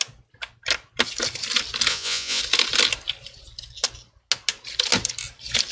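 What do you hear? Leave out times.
Irregular small clicks, taps and scraping of a screwdriver and gloved hands working on a laptop's metal and plastic chassis, as small screws at the hinge are turned out.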